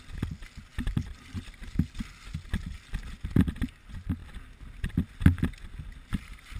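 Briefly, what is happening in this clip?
Mountain bike riding fast over a rocky, muddy trail, heard from a camera on the rider.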